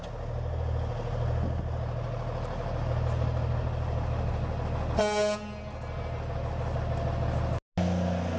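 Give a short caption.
Kenworth W900 semi truck's Cummins N14 inline-six turbo diesel running steadily.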